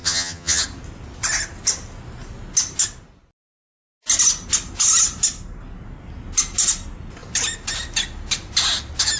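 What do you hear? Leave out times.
European hamster squeaking: many short, sharp, high-pitched squeaks in irregular clusters.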